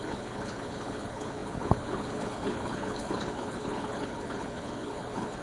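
Steady trickling and bubbling of a saltwater reef aquarium's circulating water, with one sharp click about one and a half seconds in.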